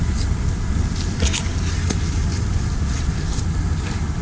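Wind buffeting the microphone outdoors, a steady low rumble, with a faint click about one and a half seconds in.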